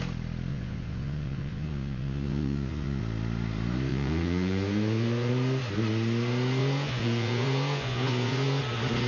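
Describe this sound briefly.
Suzuki GSX-R 1000's inline-four sportbike engine, breathing through its stock header, catalytic converter and Yoshimura slip-on, idles steadily on a dyno.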